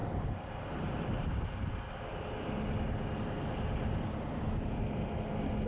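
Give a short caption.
Heavy diesel engines running steadily under load as a tow truck's winch pulls a stuck semi-truck over a curb, with a few scattered clanks and knocks.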